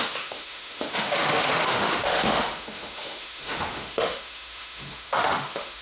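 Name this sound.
dishes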